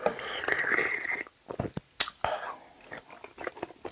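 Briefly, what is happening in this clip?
Close-miked wet eating sounds of cup jelly: slurping the jelly from its cup and chewing it, dense squishy clicks and smacks.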